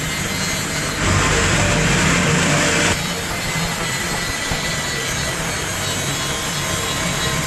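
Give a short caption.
Electric soap-and-paint mixer running, its motor turning the stirring shaft in a plastic drum of liquid.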